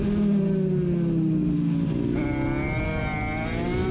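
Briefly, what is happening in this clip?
Racing mini bike engine heard onboard at full race pace, its pitch dropping as the rider brakes into corners and climbing again as it revs hard out of them, several times over.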